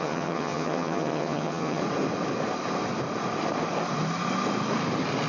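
GAZ-66 truck's engine running under load as the bogged truck tries to back out of deep mud, with wind on the microphone; the engine note rises a little about four seconds in.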